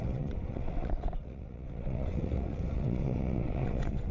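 Loud, steady wind rumble buffeting the microphone of a GoPro action camera.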